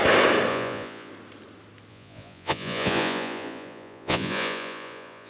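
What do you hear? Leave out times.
Shotgun shots at driven pheasants, each bang trailing off in a long echo through the woods.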